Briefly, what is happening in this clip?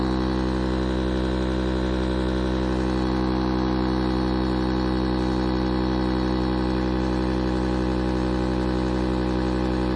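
Electric high-pressure air pump running steadily as it inflates an inflatable boat through a hose, a constant motor drone with many even tones.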